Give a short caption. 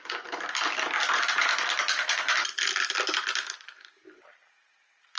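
Ice cubes dropping and clinking into a glass tumbler in several bursts, some with a ringing glassy tone.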